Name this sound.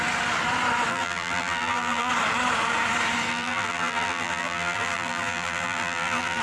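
blender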